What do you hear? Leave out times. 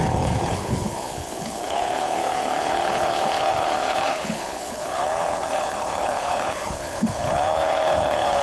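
Ski chairlift running: a wavering mechanical whine as the haul rope runs through a lift tower's sheave wheels.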